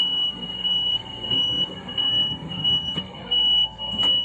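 LRT train's door warning beeper sounding a steady, high, repeating beep about twice a second while the train stands at a station, over the low rumble of the car, with a sharp knock a little before the end.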